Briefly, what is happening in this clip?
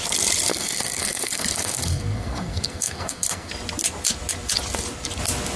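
A loose drill bit, worked by hand inside a Bic lighter's body, chipping and scraping at the plastic reinforcing wall: a string of small sharp clicks.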